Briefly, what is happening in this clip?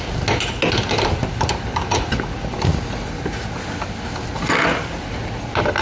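Irregular metallic clicks and rattles of bolts and hand tools being worked on a Honda PCX scooter's engine case, in scattered clusters.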